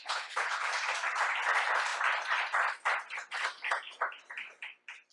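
Audience applauding at the end of a lecture: dense clapping at first, thinning to scattered single claps that stop about four and a half seconds in.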